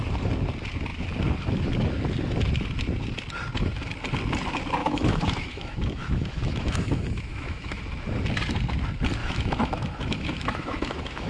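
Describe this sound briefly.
Mountain bike riding down a dirt forest trail: tyres rolling over dirt and roots, with many short knocks and rattles from the bike over bumps, and wind buffeting the microphone.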